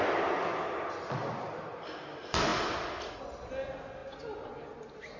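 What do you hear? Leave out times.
A loaded barbell with bumper plates dropped onto a lifting platform again and again, about six crashes that each ring and die away slowly in a large, echoing hall.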